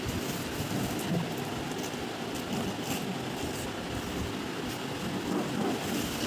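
Cardboard boxes scraping and rustling against each other and the shipping carton as they are shifted by hand, with a couple of louder bumps about five and a half seconds in, over a steady background hiss.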